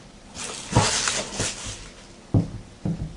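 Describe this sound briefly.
Cardboard shoebox opened.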